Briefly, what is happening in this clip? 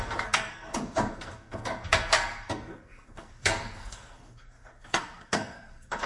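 Irregular knocks, clunks and scrapes of sheet metal as parts at the front of a GE Spacemaker dryer are worked into place by hand and with a screwdriver.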